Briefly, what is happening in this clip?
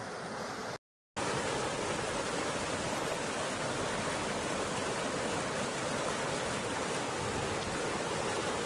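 Steady rush of a small woodland stream cascading over rocks into a pool.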